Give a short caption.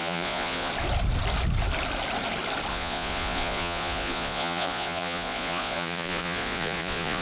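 A stream's water running steadily.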